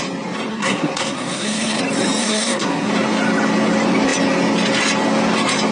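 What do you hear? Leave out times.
Hydraulic excavator running steadily with a constant hum, punctuated by metallic clicks and clanks as its quick coupler swaps and handles attachments.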